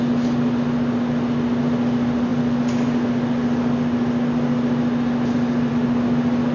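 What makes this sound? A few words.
drill team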